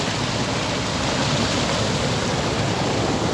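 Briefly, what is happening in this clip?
Fast-flowing water rushing and splashing, a loud steady noise with no break.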